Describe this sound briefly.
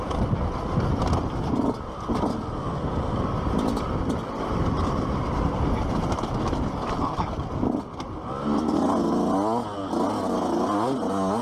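Yamaha YZ125 single-cylinder two-stroke dirt bike engine revving up and down hard, the throttle chopped and reopened over and over as it is ridden over rough trail, heard through a helmet-mounted camera.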